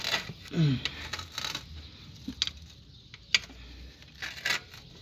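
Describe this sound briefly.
A screwdriver and hand working against small metal parts on a motorcycle engine: scattered scraping and rustling bursts with a few sharp metal clicks, while a worn bushing is swapped for a new one.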